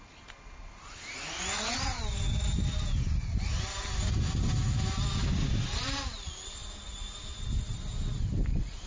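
Xiaomi FIMI A3 quadcopter's propellers spinning up for takeoff. Their whine rises in pitch about a second in, then settles to a steady hover tone, with a second brief rise and fall about five and a half seconds in. Gusts of wind noise rumble on the microphone.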